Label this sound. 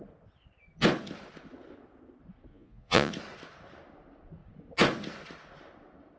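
revolver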